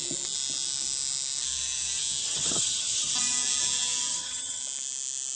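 Tattoo machine buzzing steadily, dropping off briefly near the end.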